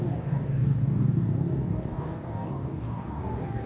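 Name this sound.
road traffic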